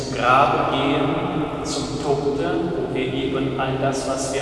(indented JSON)
{
  "title": "Altenberger Dom - church service",
  "date": "2010-08-11 19:05:00",
  "description": "evening church service at altenberger dom. the priest talks about insurances, old-age plans and eternity. it's a bit confused...",
  "latitude": "51.06",
  "longitude": "7.13",
  "altitude": "102",
  "timezone": "Europe/Berlin"
}